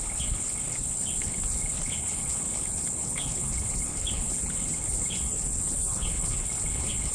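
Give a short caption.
Steady high-pitched insect drone.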